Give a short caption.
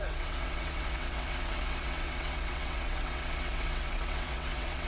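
Outboard motor of a ski boat running steadily at towing speed, with rushing wind and wake noise.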